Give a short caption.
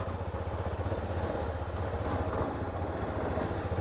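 Motorcycle engine running at low speed on a slow ride over grass, a steady low note made of rapid, even firing pulses.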